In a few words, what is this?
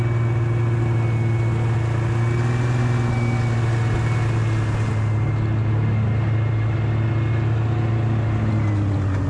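snowmobile engine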